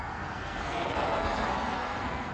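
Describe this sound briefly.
Road traffic, cars and a van, driving past and over the level crossing. Each vehicle passes as a swell of tyre and engine noise.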